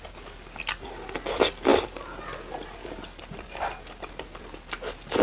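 Close-up wet chewing and slurping of a thick, chewy noodle strand coated in chili oil, with sharp mouth smacks and clicks. A few louder slurps come about one and a half seconds in and again, loudest, near the end.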